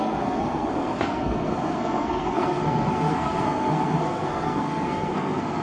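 Miniature passenger train running past on its track, a steady rumble of wheels and running gear, with one sharp click about a second in.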